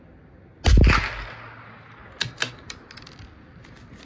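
A single shot from a bolt-action .22 LR target rifle, a sharp crack with a short echoing tail. About a second and a half later come two quick sharp metallic clicks and a few fainter ticks, the bolt being worked.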